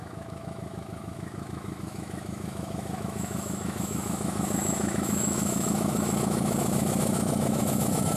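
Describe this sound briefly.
CC203 diesel-electric locomotive hauling a passenger train, approaching and passing close, its diesel engine growing steadily louder with a fast pulsing beat.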